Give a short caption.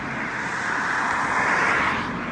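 Road traffic: cars passing one after another.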